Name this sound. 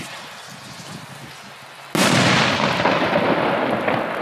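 firework rocket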